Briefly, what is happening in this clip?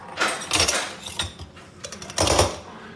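Stainless-steel moka pot parts being handled on a stone countertop: irregular metallic clinks and clanks, some with a short ring, over a faint steady low hum.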